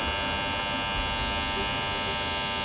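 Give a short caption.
Loud steady drone of many held tones over a low rumbling noise.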